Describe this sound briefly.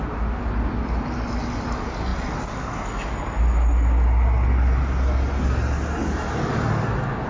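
Steady road traffic on a wide city avenue.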